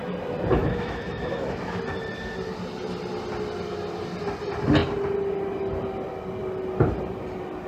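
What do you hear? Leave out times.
JR Kyushu 813 series electric train heard from on board while slowing: a steady tone from its Toshiba GTO VVVF inverter slides slowly down in pitch under braking. Over the running noise come several sharp clacks of the wheels over rail joints or points.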